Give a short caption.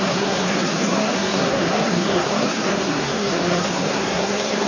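Rava appe sizzling steadily in oil in the cups of an appe pan on a gas burner.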